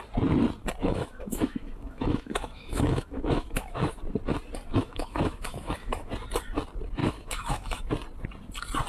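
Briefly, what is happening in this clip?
Close-miked biting and chewing of a chunk of refrozen shaved ice: dense, rapid crunches throughout.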